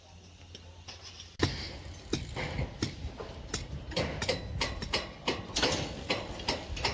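Irregular metallic clinks and knocks of steel tools against a rebar mat, a few per second, starting about one and a half seconds in and loudest near the end.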